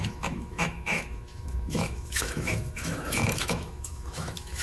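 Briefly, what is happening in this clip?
Irregular light clicks, knocks and rubbing of a gloved hand working on a car's lowered front strut, steering knuckle and the cables clipped to it.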